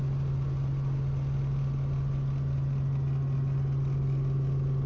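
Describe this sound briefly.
Helicopter engine and rotor heard from inside the cabin: a loud, steady drone with one strong low hum, as the helicopter lifts off the helipad and climbs.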